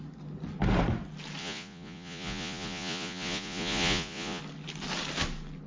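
Thin clear plastic bag crinkling and rustling as a spinning reel is unwrapped from it, with a single sharp thump about a second in.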